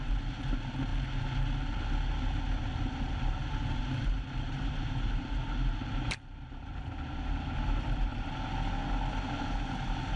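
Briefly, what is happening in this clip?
Polaris RZR side-by-side's engine running steadily as it drives along a dirt track, heard from on board.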